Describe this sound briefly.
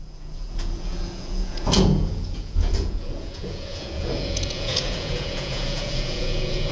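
Dover elevator car in use.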